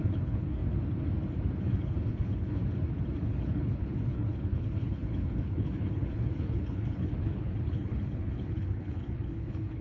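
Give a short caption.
Cabin noise of a Boeing 787 landing and rolling out on the runway.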